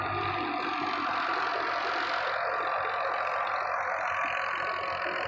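Wheat thresher running while threshing: a constant, dense mechanical noise with a high whine, over a low engine hum.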